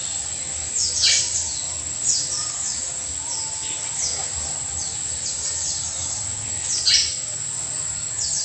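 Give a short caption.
Many small birds chirping in the trees.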